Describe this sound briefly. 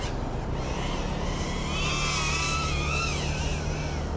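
FPV quadcopter's motors and propellers whining, the pitch swinging up and down in short arcs as the throttle changes, over a low steady rumble.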